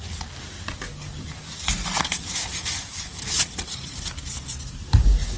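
Yu-Gi-Oh! trading cards being handled: short papery slides and flicks as cards are moved through a stack by hand, then a dull knock near the end.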